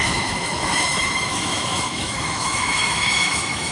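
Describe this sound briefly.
F-16 jet engines running on the ramp: a steady, loud rush of engine noise with a thin high whine.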